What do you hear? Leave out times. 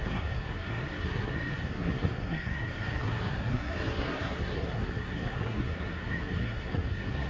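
Steady road and engine rumble from a vehicle driving along a street.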